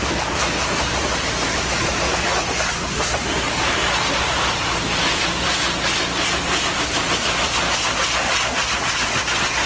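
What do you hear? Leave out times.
An engine hums steadily.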